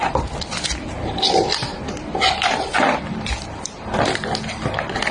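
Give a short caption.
Pedigree wet dog-food pouches crinkling and tapping as they are handled and packed back into their cardboard box: scattered short rustles and light knocks.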